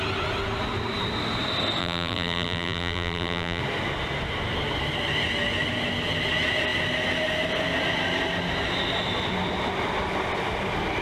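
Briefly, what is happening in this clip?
Class 350 Desiro electric multiple unit pulling away, its traction motors whining in several tones that rise in pitch as it gathers speed, over the rumble of wheels on rail.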